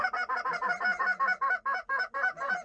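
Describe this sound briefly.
Canada goose honking and clucking.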